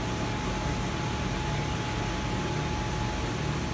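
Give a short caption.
Steady industrial hum of factory machinery and ventilation, with a constant whine above it.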